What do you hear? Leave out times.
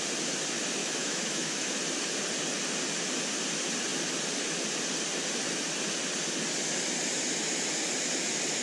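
Berry Creek Falls, a waterfall, pouring steadily into the pool at its foot: an even, unbroken rush of falling water.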